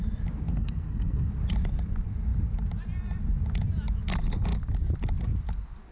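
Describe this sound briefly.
Wind buffeting the microphone of a moving action camera, a steady heavy rumble, with indistinct voices now and then.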